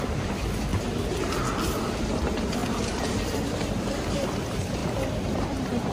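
Steady, quiet background hum of a large stone church interior, with a few faint clicks.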